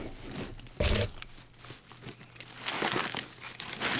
Sound effects > Objects / House appliances
Glass being manipulated in a box with thunks
I used this for a monster who broke through a glass window. The thunks are supposed to be similar to the monster hitting the window frame. Would work well for walking on glass as well. Made in studio, no background noise.
broken, crunch, shattered, stir, walking